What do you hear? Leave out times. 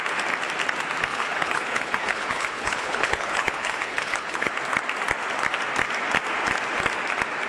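Audience applauding, a long steady round of clapping.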